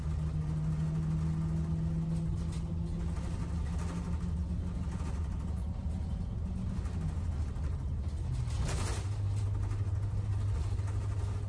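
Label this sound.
bus engine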